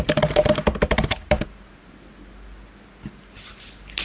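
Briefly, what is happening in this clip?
Computer keyboard typing in quick bursts of keystrokes with short pauses between them.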